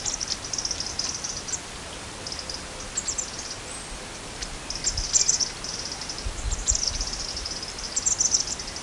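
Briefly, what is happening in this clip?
Fledgling blackbird's begging calls.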